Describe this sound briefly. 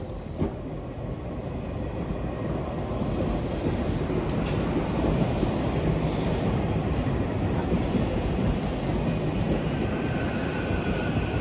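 SEPTA Silverliner V electric multiple-unit commuter train passing close by.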